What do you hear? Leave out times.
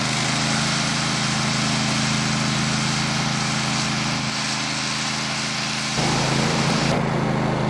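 Grillo Climber 9.21 ride-on mower running steadily as it cuts long grass on a slope, an even engine hum with the whir of the cutting deck. The sound jumps abruptly in level a few times.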